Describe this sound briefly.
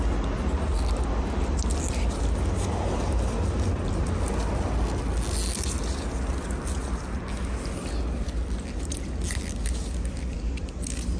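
Pea vines rustling as pea pods are picked by hand, with a few sharp snaps as pods break off the stems, over a steady low rumble.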